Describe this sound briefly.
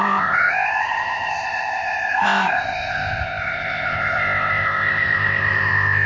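Fire engine responding with its siren on: a short steady low horn blast.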